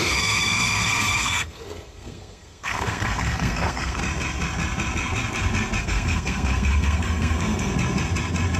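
Small electric motor of a Run-Chicken T50 automatic coop door running as the door slides shut: a steady whine that cuts out for about a second near the start, then runs on steadily and stops just before the end.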